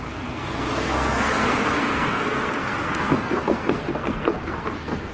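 Amtrak passenger train, led by a Siemens SC-44 Charger diesel-electric locomotive, passing at speed through a road crossing. A rushing rumble swells over the first two seconds, then rapid clacks and clunks follow from the wheels striking the crossing and rail joints.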